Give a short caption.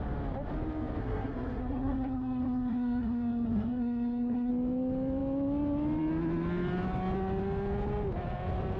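Motorcycle engine working hard around a race track, its pitch falling as it slows for corners and climbing again under acceleration, with several quick breaks in the note as it shifts gear, over steady wind and road noise.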